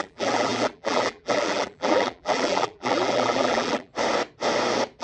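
Radiwow (Sihuadon) R-108 DSP shortwave receiver being tuned step by step through the 49 meter band. Its speaker gives short bursts of static and noise, each cut by a brief silence as the frequency changes, about two a second.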